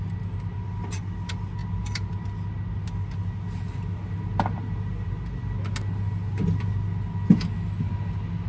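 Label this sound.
cordless driver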